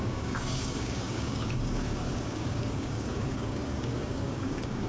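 Chicken and vegetable fritters in gram-flour batter deep-frying in hot oil, with a steady sizzle and bubbling and a brief louder hiss under a second in.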